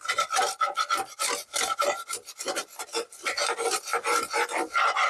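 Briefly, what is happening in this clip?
Teak wooden spatula scraping stuck-on cheese and burnt residue out of a cast iron skillet in quick, irregular strokes with short pauses.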